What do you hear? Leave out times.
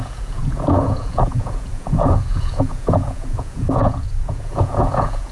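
Water splashing and lapping against a stand-up paddleboard on gently choppy sea, in a dense, irregular patter, with wind rumbling on the microphone.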